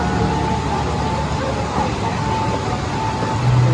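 Steady rush of the Ginzan River's water flowing through the hot-spring town.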